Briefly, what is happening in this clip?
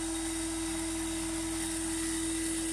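Sealey 25 mm belt sander starting up and running with a steady hum, its worn belt grinding the steel edge of a lawn mower blade.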